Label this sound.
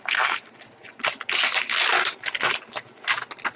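card pack wrapper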